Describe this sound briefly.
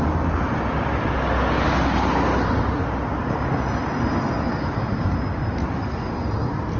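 Road traffic.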